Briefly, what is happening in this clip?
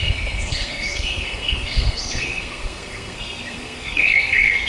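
Birds calling repeatedly in quick high chirping series.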